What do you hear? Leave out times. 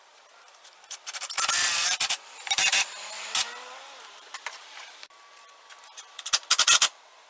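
Cordless impact driver driving lag screws into a wooden brace.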